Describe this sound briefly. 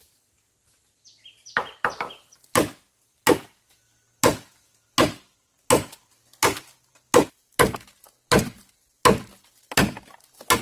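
Bamboo being chopped with a blade.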